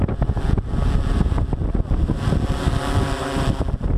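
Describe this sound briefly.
DJI S800 hexacopter's six electric motors and propellers humming steadily in flight.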